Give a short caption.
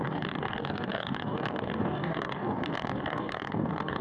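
Wind rushing and buffeting over the camera microphone on a road bike at about 40 km/h, over tyre noise.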